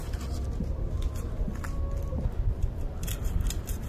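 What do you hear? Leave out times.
Small kitchen knife cutting through something held in the hand.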